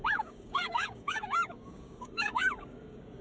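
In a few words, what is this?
dog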